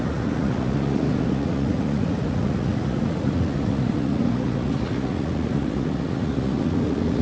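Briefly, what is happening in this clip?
City traffic ambience.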